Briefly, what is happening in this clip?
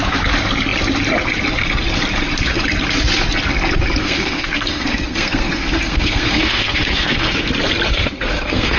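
Water trickling and splashing steadily.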